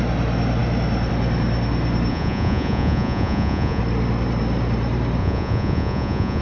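Tracked rice combine harvester's diesel engine running steadily under a loud, even hum, with a thin steady high whine over it.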